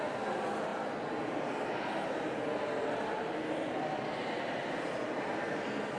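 Crowd babble: many people in the audience talking at once in pairs or small groups, a steady overlapping hum of conversation with no single voice standing out.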